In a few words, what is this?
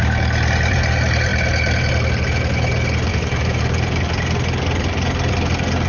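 tractor engine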